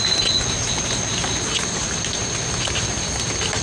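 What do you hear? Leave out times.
Strawberry poison dart frogs calling in long, steady, high-pitched trills that stop and restart.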